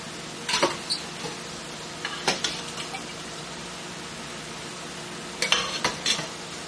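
A metal spoon scraping and knocking against a skillet as vegetables are stirred, in short clatters about a second and a half and two seconds in and a quicker run of them near the end, over a steady sizzle of food frying.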